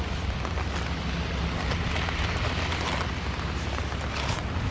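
San'in Shiba puppies biting and chewing napa cabbage leaves: a run of crisp crunches and crackles, over a steady low rumble, with a low thump near the end.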